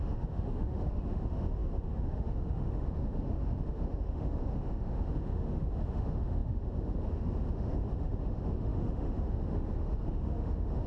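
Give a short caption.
Steady wind rush on the microphone of a moving Honda XRE300 dual-sport motorcycle, with the bike's single-cylinder engine running under it at a constant pace. The sound is loud throughout.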